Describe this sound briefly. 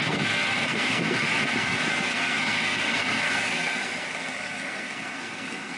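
Historic circular saw with a 9 hp drive running.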